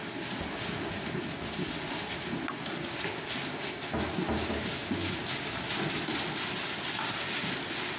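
Cormo lambs' small hooves pattering and rustling through straw bedding as they move about the pen, with a sharp click about two and a half seconds in and a brief louder bump near the end.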